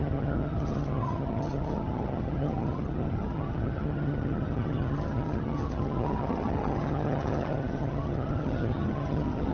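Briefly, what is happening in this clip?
Police cruiser at high speed, heard from inside the car: steady engine, tyre and wind noise.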